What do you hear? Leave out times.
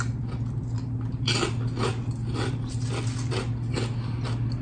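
Close-miked eating.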